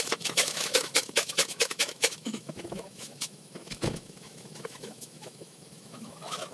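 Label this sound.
tin cans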